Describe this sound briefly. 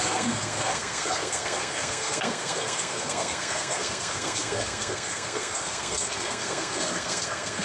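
Hamsters moving about in a wire-mesh cage: small, scattered clicks and rustles in the bedding and against the wire.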